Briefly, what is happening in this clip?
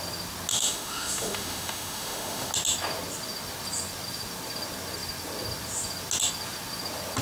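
Computer mouse clicks, each a quick double click like a press and release.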